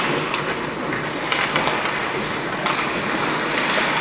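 Ice hockey play in an ice rink: a steady hiss of skates scraping and carving the ice, with a few sharp knocks from sticks and puck.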